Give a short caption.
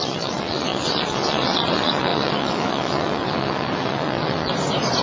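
Outdoor wild ambience: birds chirping in short, scattered calls over a steady background hiss.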